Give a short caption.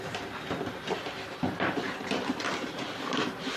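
Cardboard boxes rustling and scraping against each other as a laptop's retail box is slid out of its shipping carton.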